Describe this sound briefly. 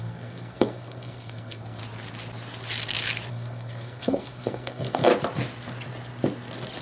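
Stiff polyester-polypropylene fabric mesh rustling and crinkling as hands unroll it and pinch it into ruffles, with scattered light clicks and taps.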